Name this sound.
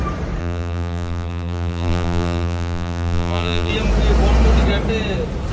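bus engine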